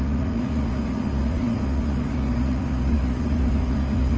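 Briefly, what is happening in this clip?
A steady low mechanical hum with a constant background noise, unchanging throughout and with no distinct sounds standing out.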